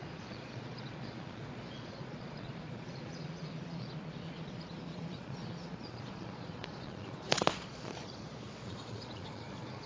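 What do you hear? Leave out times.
Outdoor ambience over a town: a steady low hum and background noise.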